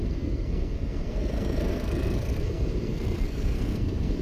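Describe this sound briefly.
Motorcycle engines heard from the rider's seat on a helmet camera, in several bikes one after another.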